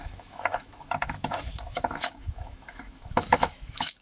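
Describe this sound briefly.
Steel chain links and small metal clamps clicking and rattling against a steel plate as the chain is clamped along its edge. Scattered sharp metallic clicks.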